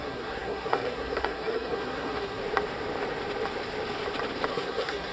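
Light, irregular clicks of a miniature horse's hooves walking on icy, packed snow, over a steady hiss.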